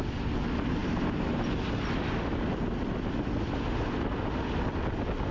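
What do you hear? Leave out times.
Wind rushing over the microphone mixed with the steady running of a Honda XRM 125's single-cylinder four-stroke engine at cruising speed.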